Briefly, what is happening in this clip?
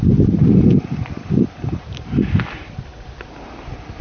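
Footsteps of a person walking while carrying a handheld camera, heard as irregular low thuds and handling noise.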